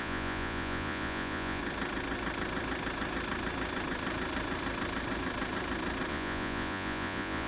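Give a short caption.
Car engine idling steadily.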